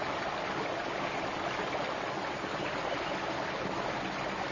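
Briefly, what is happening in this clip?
Small, shallow rocky stream running and trickling steadily over stones, with a few faint ticks.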